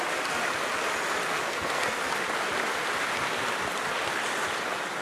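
Crowd applauding: a steady wash of many hands clapping.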